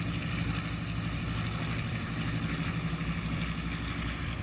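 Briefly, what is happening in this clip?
Shvetsov ASh-82T fourteen-cylinder twin-row radial engine of an Ilyushin Il-14T running steadily on the ground, propeller turning.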